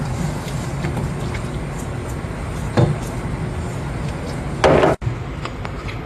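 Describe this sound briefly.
Kitchen utensils such as chopsticks knocking and clinking against a saucepan of egg soup on a gas burner, a few sharp clatters spread out.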